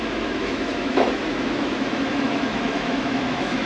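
Steady mechanical drone with hiss from running machinery, with one light knock about a second in.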